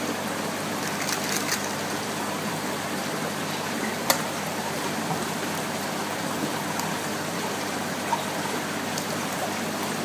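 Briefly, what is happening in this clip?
Steady trickle and splash of aquarium water circulating through a filter, with a low steady hum underneath and a few short sharp clicks.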